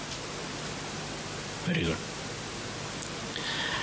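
Steady background hiss from the microphone and recording in a pause between a man's phrases, broken by one short spoken word about halfway through.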